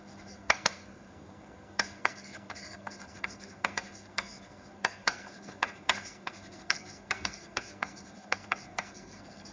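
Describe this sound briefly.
Chalk writing on a chalkboard: irregular sharp taps and short scratches as letters are written, with brief pauses between words.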